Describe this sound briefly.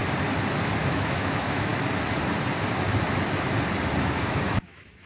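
Muddy floodwater in spate rushing over a submerged causeway.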